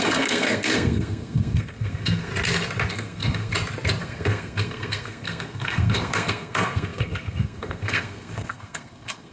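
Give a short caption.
Hands working on an open plastic blender motor base: irregular clicks and taps of plastic and wiring being handled.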